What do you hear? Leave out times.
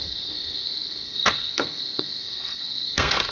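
Scattered knocks, thumps and scrapes of rotten truss timber being worked loose and handled.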